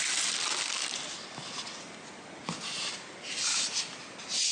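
Tissue paper rustling softly as a wrapped item is unwrapped. The rustle fades out over the first second, then comes back as two short crinkles in the second half.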